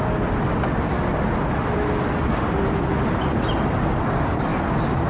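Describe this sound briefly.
Steady outdoor background noise of distant city road traffic, with a few faint, short, high bird chirps now and then.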